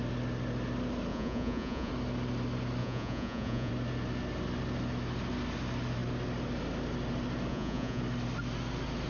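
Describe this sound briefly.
Cub Cadet garden tractor's engine running steadily at mowing speed with the mower deck engaged, a loud even drone that wavers slightly, over the rushing noise of the blades cutting grass.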